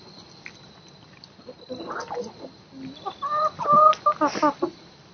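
Domestic hens calling: a few short, level-pitched calls from about three seconds in, ending in a quicker run of notes.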